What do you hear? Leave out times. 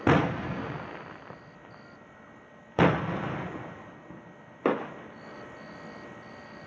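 Aerial fireworks shells bursting: six sharp booms, each trailing off in a rolling echo.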